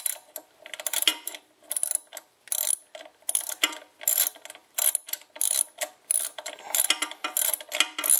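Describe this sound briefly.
Socket ratchet clicking in quick repeated strokes as an intake manifold cap screw is tightened down.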